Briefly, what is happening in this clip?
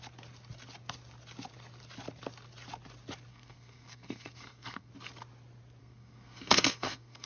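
Light green fluffy slime being stretched, squeezed and poked by hand, giving off many irregular sharp clicks and pops in quick clusters.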